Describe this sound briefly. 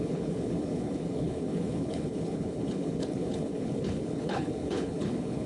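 Steady low hum of the forge's air blower, with scattered light metallic clinks and taps of steel tools.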